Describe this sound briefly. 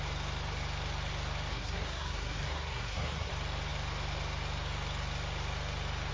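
Honda GX690 V-twin petrol engine on a pressure washer, key-started.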